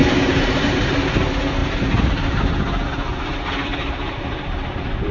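Steam train hauled by NSWGR 59 class locomotive 5917, carriages rumbling along the rails and fading as the train pulls away round a curve. A brief chord-like whistle, several notes at once, starts near the end.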